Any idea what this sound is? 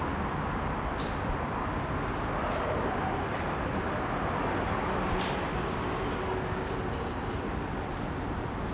Soundscapes > Urban
urban-backyard-water-dripping-cars-mumbles
ambience recording from a backyard in hamburg in summer with muffled sounds of life around and some water dripping from a roof.
ambience, street